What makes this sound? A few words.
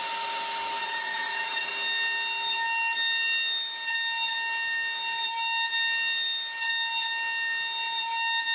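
CNC milling machine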